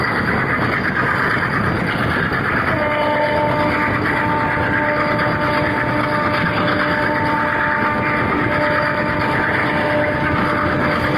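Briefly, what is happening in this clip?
Horn of an Alco WDM-3A diesel locomotive sounded in several blasts.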